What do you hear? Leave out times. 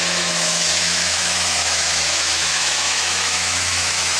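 Modified pulling tractor's engines running at high, fairly steady revs under load on a pull, a loud, continuous engine noise.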